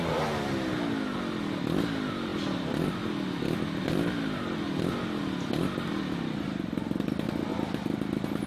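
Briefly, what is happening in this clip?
Trials motorcycle engine worked in short throttle blips as it climbs over rocks, the revs rising and falling again and again, with sharp knocks in between.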